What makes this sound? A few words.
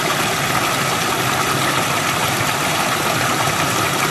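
stream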